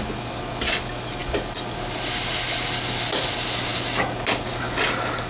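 Light clicks and taps of metal dental waxing instruments being handled and set down on the bench, with a soft airy hiss for about two seconds midway.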